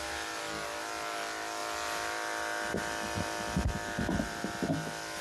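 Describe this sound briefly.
Corded electric dog clippers with a #5 blade running steadily with an even buzz while shaving a dog's coat.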